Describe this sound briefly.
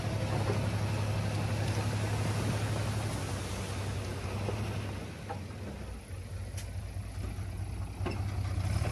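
Heavy diesel engine of earthmoving equipment running steadily at a low, even speed.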